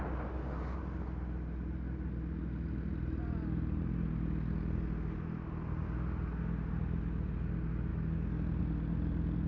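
Sport motorcycle engine idling steadily after slowing to a stop, with a low, even drone.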